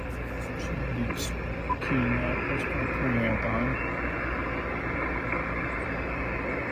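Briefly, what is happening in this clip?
Steady static hiss from an Icom IC-705 HF transceiver's speaker as it listens on an open band with noise reduction on, with several short single beeps from its touchscreen as function keys are tapped.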